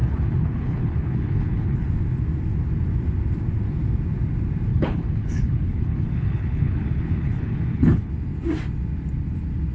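Airliner's jet engines at takeoff thrust, heard inside the passenger cabin as a loud, steady low rumble during the initial climb. A few short knocks sound over it, the loudest about seven and a half seconds in.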